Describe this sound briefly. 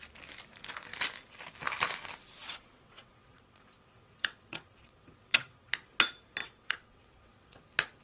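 Plastic cling wrap crinkles.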